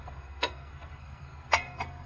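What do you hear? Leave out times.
Scattered clicks and knocks of hand tools and metal hardware as a mud flap is fastened by hand inside a pickup's front wheel well.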